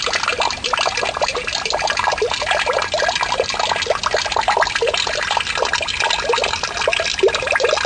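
Water trickling and dripping in a barrel slow sand filter, many small drops splashing in quick, irregular succession. This is a flushing run through the new filter to wash out silt.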